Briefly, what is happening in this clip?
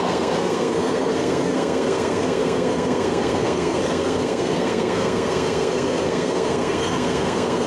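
R62 subway train running through the tunnel, heard from inside the car: a steady rumble of wheels on rail with a held hum underneath.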